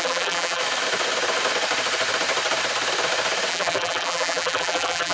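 Cordless angle grinder driving a bolt-on chainsaw attachment, its chain cutting through a 2x4 in a steady, fast rattle. The grinder is a cheap, underpowered budget model that stalls easily, and it is running on its low setting.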